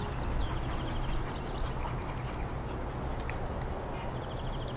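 Outdoor ambience: birds chirping, with short rapid trills and brief high whistled notes, over a steady low hum and background noise.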